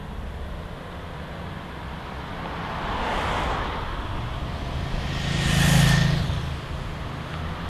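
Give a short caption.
Street traffic.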